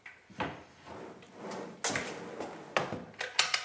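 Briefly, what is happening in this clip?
Wooden cabinet drawers being slid open and shut.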